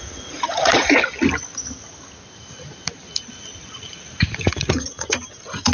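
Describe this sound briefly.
Handling noise and knocks on a small wooden canoe.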